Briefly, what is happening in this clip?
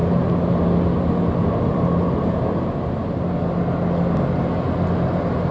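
Steady low drone of ships' diesel engines.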